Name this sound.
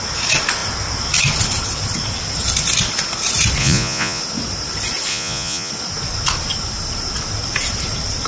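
whittling knife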